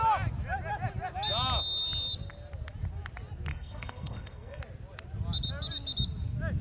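Sports whistle: one blast of about a second, about one and a half seconds in, then a quick run of short blasts about five and a half seconds in, over voices shouting across the field.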